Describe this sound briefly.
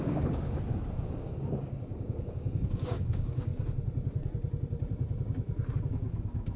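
Suzuki Gixxer SF motorcycle's single-cylinder engine running at low speed with an even, rapid low throb.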